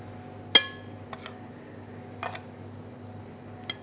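Metal spoon clinking against a stainless steel saucepan and a porcelain plate as foam is spooned out: several light clinks, the loudest about a second in, over a steady low hum.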